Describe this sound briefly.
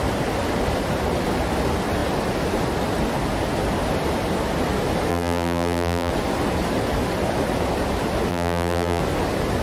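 Water rushing steadily over rocks, as in a stream's rapids or a small waterfall.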